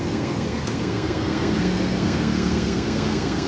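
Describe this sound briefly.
Passing road traffic: a steady hum of vehicle engines that swells several times as cars and motorbikes go by.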